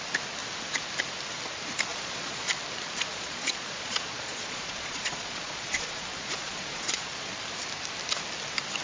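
Solognac Sika 130 Grip fixed-blade knife shaving dry ash wood in short full-hand power cuts, a crisp stroke about twice a second, over the steady hiss of rain.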